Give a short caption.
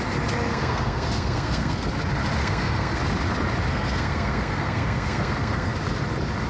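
Steady road and wind noise inside a Tata car's cabin cruising at highway speed: tyres rumbling on the asphalt under a constant rush of air.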